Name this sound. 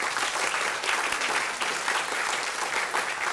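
applause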